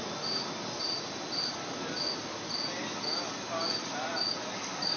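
A cricket chirping steadily, short high chirps just under two a second, over a low background hum.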